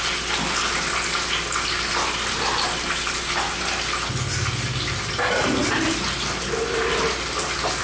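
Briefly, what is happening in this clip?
A steady rushing noise like running water.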